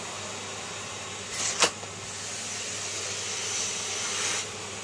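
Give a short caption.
Numatic James cylinder vacuum cleaner running steadily as its nozzle is worked over a blanket on a bed, with a few short, sharp clicks and knocks scattered through.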